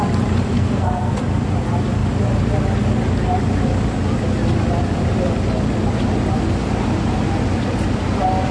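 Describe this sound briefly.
Background chatter of people over a steady low engine rumble.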